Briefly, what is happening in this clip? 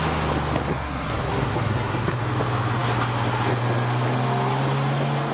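Race car engine running hard at high revs, heard from inside its stripped cabin under a steady rush of road and wind noise. Its pitch rises and falls as the car accelerates and slows.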